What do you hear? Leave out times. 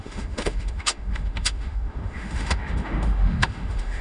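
Irregular metallic clicks and clinks from an Archdale horizontal mill's gearbox as the speed-selector dial is turned by hand and the sliding gears shift along their shafts, with the machine not running. A low rumble lies underneath.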